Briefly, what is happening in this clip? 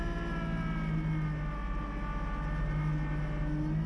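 Kubota LX2610 compact tractor's three-cylinder diesel engine running steadily.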